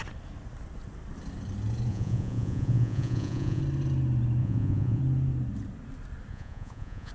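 A motor vehicle's engine going by: a low, steady engine hum swells up about one and a half seconds in, holds for a few seconds, and fades away about five and a half seconds in. A brief sharp click comes just after the start.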